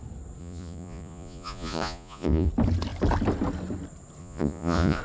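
Water splashing and knocking against a kayak, in irregular bursts starting about two seconds in and again near the end, with a low rumble under them.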